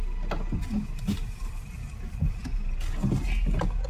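Inside a car: the passenger door is opened and a person climbs into the seat, a series of knocks and thumps with some rustling, over a low steady rumble of the car.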